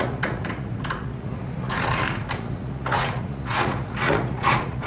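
A Phillips screwdriver turning a screw out of the plastic corner camera housing of a SMART Board M600 interactive whiteboard: a few clicks at first, then from about three seconds in a regular run of short scraping strokes, about two a second, as the driver is worked round.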